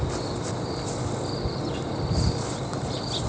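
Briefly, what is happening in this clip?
Outdoor ambience of insects and birds calling.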